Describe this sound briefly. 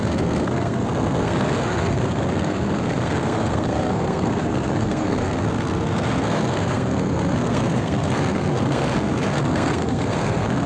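Yamaha R15 V3's 155 cc single-cylinder engine running steadily in sixth gear at highway speed, around 100 to 113 km/h, mixed with loud wind rush on the microphone.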